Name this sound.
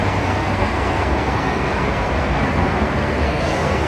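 traffic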